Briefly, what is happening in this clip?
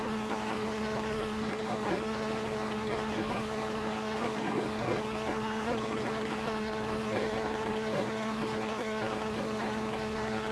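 Sky Surfer glider's HiMax 2000kv brushless pusher motor and APC 5.5x4.5 propeller running at steady part-throttle cruise: an even, unchanging drone with a steady hum over hiss.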